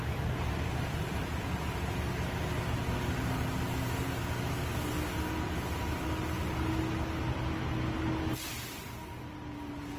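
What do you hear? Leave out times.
Semi truck diesel engine running steadily.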